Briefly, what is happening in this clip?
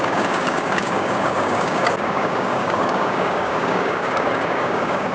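Steady hiss of rain falling, with fine scattered patters, at an even level throughout.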